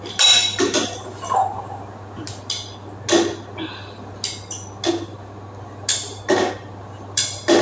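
A metal hand tool clinking and tapping against the chrome wall valve of a bidet spray while a new fitting is put in, about a dozen sharp, irregularly spaced clinks. A steady low hum runs underneath.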